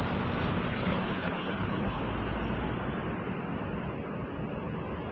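Tour buses driving past close by, their engines and tyres making a steady traffic noise, with no horn sounding.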